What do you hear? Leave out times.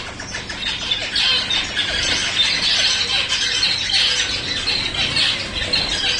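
A flock of giant zebra finches calling continuously: a busy chatter of many short calls overlapping, with occasional wing flutters.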